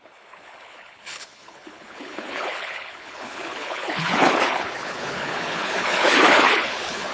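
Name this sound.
ocean waves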